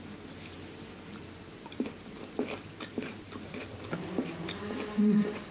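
Close chewing and small wet mouth clicks of someone eating ayam geprek (smashed fried chicken) with rice by hand. Near the end comes a short low hum, the loudest sound here.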